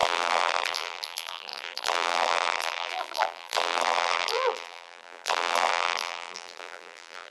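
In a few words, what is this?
pistol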